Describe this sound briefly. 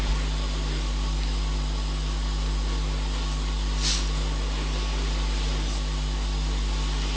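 Steady low electrical-sounding hum over a faint hiss, constant throughout.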